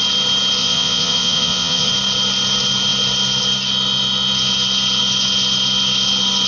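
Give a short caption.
CNC mini milling machine face-milling aluminium with a 50 mm face mill under flood coolant: a steady high-pitched cutting whine.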